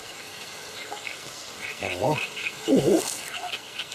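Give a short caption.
A small crucian carp splashing at the surface as it is hooked and drawn in on a float rod, heard as scattered short splashes.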